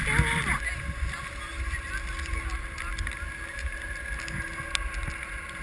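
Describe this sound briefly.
Skis sliding over snow, with uneven rumbling wind noise on the action camera's microphone.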